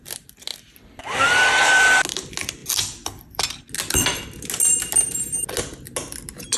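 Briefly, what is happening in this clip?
Cracked iPhone back glass being tapped and chipped off with a small metal scraping tool: a run of sharp, irregular clicks, cracks and scratches of glass breaking away.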